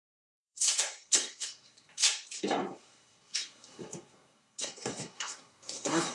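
Tape being torn from the roll and pressed onto a cardboard box around a fan to seal it: a run of short ripping and crackling sounds starting about half a second in, coming thicker and almost continuous in the last two seconds.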